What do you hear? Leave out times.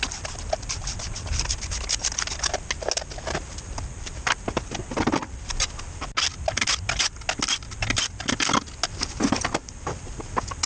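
Metal parts of a JATCO JR403E automatic transmission clinking and knocking as they are handled and pulled apart by hand: irregular sharp clanks.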